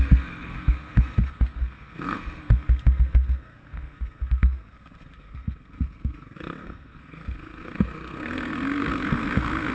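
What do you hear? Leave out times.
Suzuki RM-Z450 four-stroke single-cylinder motocross bike being ridden hard over a rough dirt track, heard from a helmet camera. Its engine revs rise and fall with the throttle, over wind buffeting and frequent low thumps on the microphone.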